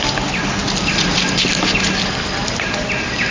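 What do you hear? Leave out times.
Outdoor ambience with repeated short high-pitched animal calls and scattered light clicks.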